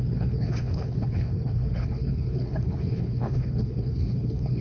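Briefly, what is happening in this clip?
Newborn Newfoundland puppies nursing and sleeping against their mother: soft, irregular little clicks and snuffles over a steady low hum and a faint high whine.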